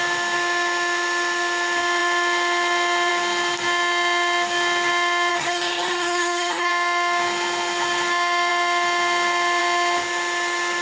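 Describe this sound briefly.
A 1.5 kW CNC router spindle running at a steady high whine while its cutter engraves an acrylic cylinder, with a cutting hiss that swells and dips slightly as the bit works along the piece.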